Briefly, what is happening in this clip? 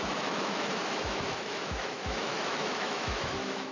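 Squall wind and rain with breaking waves and spray rushing past a sailing catamaran, a steady loud rush of noise.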